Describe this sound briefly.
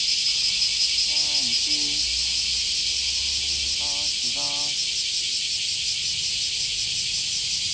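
Steady, high-pitched drone of an outdoor insect chorus.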